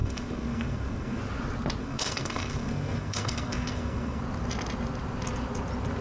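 A smartphone and a small object being handled in the hands: a few sharp clicks and taps, the loudest about two seconds in, over a steady low hum.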